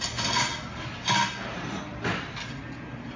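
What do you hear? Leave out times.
Scattered clicks, taps and clinks of a soldering iron and small tools being handled against a 3D-printer heated-bed circuit board on a table.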